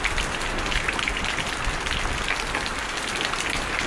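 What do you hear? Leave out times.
Steady rainfall: an even hiss with scattered sharper drop strikes ticking through it, a few of them louder.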